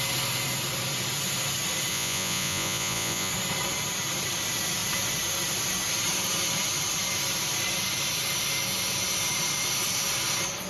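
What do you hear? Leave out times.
Air carbon arc gouger cutting old weld out of a steel roller's end.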